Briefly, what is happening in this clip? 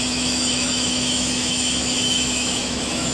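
Four-roll CNC plate rolling machine running with a steady hum.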